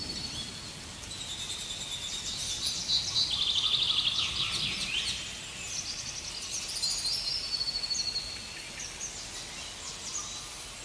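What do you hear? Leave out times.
Rainforest ambience: many birds calling and chirping in overlapping short, high phrases over a steady hiss.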